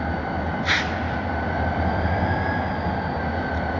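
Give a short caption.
Diesel locomotive running steadily, a low rumble with a thin steady whine over it that slowly grows louder.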